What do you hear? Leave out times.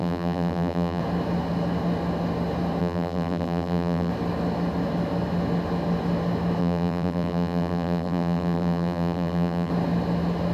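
A small machine running with a steady low hum that does not change.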